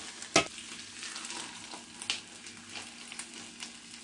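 Chicken pieces sizzling in oil in a frying pan, a steady hiss with scattered small crackles. There is a single sharp knock a little under half a second in.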